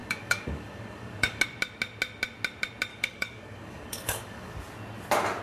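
A metal kitchen utensil clinking against a metal pan: two ringing clinks, then a quick even run of about ten clinks, some five a second, lasting two seconds. Two short rustling or scraping noises follow near the end.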